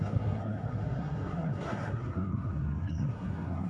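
Emergency-vehicle siren wailing, its pitch holding and then falling slowly in the second half, over a steady low rumble of traffic and engines, with a brief sharp noise about two seconds in.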